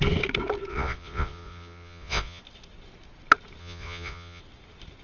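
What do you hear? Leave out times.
Scuba diver's exhaled bubbles from the regulator gurgling past a mask-mounted camera in irregular bursts.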